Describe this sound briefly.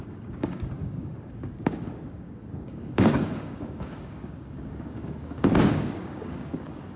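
Aerial fireworks going off: a string of sharp bangs and smaller pops at irregular intervals.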